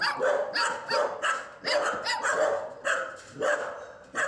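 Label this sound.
dog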